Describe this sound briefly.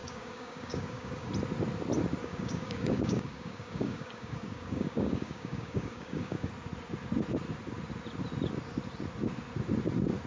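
Honeybee swarm buzzing: a steady hum of many wings.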